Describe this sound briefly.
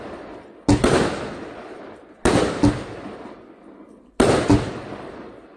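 A 100-shot fireworks cake firing shot after shot.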